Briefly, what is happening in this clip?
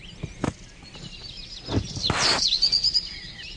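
Birds chirping in a repeating pattern.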